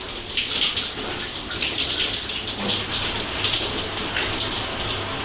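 A shower running: a steady hiss of spraying water with irregular splashes as it hits a person's head and hands.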